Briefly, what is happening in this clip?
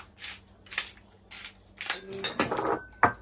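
Kitchen utensils and dishes being handled during food prep.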